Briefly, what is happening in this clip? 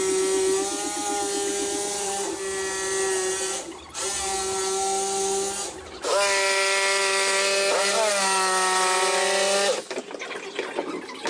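Electric jigsaw cutting through a sheet of 9 mm MDF: a steady motor whine with the blade's fast chatter, in runs broken by short pauses.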